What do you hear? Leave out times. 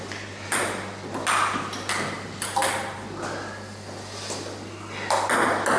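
Table tennis rallies: the ball clicking back and forth off the paddles and the Butterfly table top in several bursts of rapid knocks, with short pauses between points.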